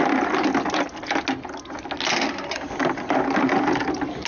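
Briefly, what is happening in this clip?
Walnuts in their shells handled in a metal basin of water: irregular clicks and knocks of hard shells against each other and the basin.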